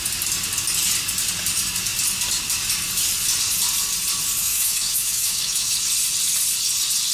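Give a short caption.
WFL M60 Millturn CNC machine cutting a rotating shaft under flood coolant: a steady hiss of coolant spray and cutting noise over a low machine hum.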